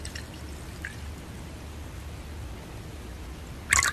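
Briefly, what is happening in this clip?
Makgeolli being poured into a ceramic cup.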